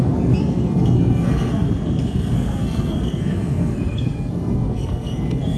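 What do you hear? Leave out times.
MBTA subway train running along the rails: a heavy steady rumble that slowly fades.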